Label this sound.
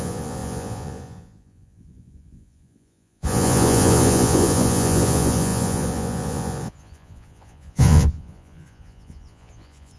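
balloon burner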